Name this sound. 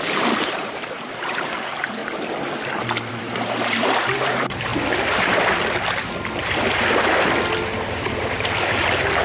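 waves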